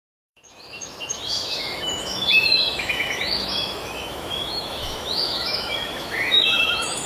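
About a second of silence, then forest ambience: many small birds chirping in short, quick calls over a steady hiss.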